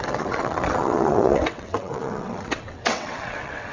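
Skateboard wheels rolling loudly over brick pavers, then several sharp clacks of the board, the loudest about three seconds in, as the skater pops and lands onto a metal rail.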